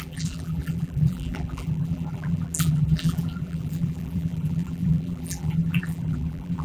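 Close-miked eating sounds: wet, irregular clicks and smacks from a mouth chewing rice and fish, over a steady low hum.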